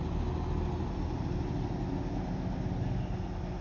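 Heavy diesel engine running with a steady, even low rumble.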